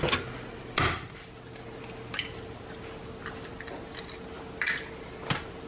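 Raw eggs being cracked and opened by hand: a sharp eggshell crack about a second in, then a few lighter clicks and taps of shell and the egg carton, over a faint steady hum.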